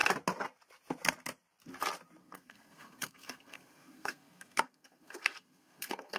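Hard plastic radio-control gear being handled and set down on a cutting mat: an irregular run of clicks, knocks and short rustles.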